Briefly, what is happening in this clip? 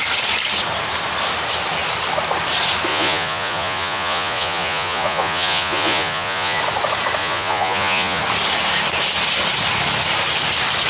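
A bare hand rubbing and smoothing wet mud plaster over a mud dog-house roof.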